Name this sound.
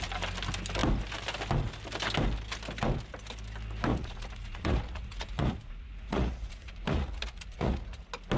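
knife stabbing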